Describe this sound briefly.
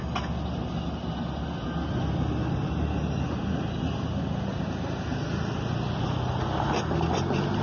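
A car accelerating hard through the gears: the engine note climbs steadily.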